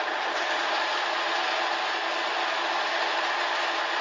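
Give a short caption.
TV-4 benchtop metal lathe running on its trial run after an apron rebuild: a steady, even whir of spinning gears and drive, with the carriage feeding along the bed under power.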